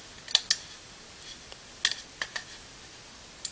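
About seven faint, sharp computer mouse clicks, some in quick pairs, over quiet room tone.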